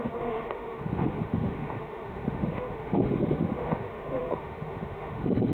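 Honeybees flying around their hives, a faint buzzing hum that rises and falls as bees pass close, from a colony foraging on a buckwheat nectar flow. A brief thump sounds about three seconds in.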